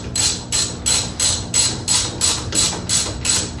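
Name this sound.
ratchet wrench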